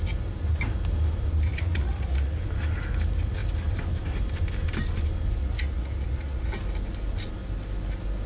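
Small precision screwdriver turning screws out of the plastic housing of a Pro'sKit battery-powered soldering iron: scattered light clicks and ticks, over a steady low hum.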